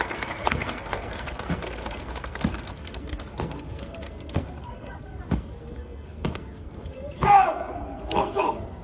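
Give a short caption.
Honour guard marching in step on stone paving: a run of sharp boot strikes and knocks.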